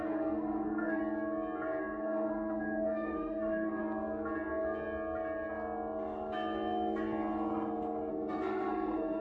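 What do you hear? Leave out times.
Church bells ringing: many bells struck in quick, overlapping succession, their tones sounding together continuously.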